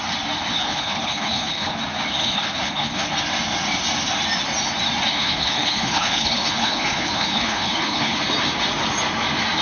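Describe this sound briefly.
Heavy earthmoving machinery working.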